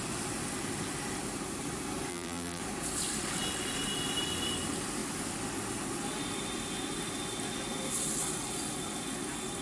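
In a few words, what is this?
deep frying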